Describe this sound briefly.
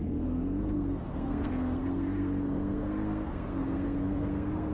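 KTM 350 XC-F dirt bike's single-cylinder four-stroke engine running under way, its pitch climbing in long pulls and dropping back as the throttle is worked. Heavy wind rush on the microphone throughout.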